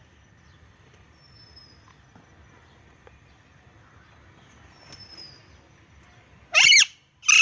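A green parakeet gives two loud, harsh calls in quick succession near the end, each under half a second long. Earlier, faint short high whistles from another bird sound in the background.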